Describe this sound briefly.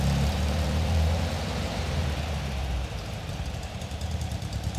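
Air-cooled VW flat-four engine with twin carburettors running near idle through a stainless-steel Abarth exhaust with quad tailpipes. Its low exhaust note swells and eases a few times.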